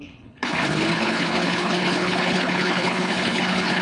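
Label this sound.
blender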